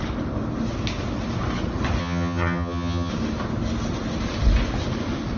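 Light handling sounds as a eucalyptus bundle is hung on a metal chandelier: a few soft clicks, the sharpest about two and a half seconds in, and a low thump near the end, over steady room hiss.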